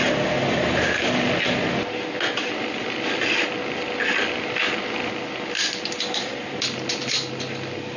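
Hand-stitching the edge of a leather wallet: needle and thread worked through the leather, with a scattered run of small clicks and taps. Sharp clicks about five and a half seconds in and again near the end, as a lighter is struck to seal the thread end.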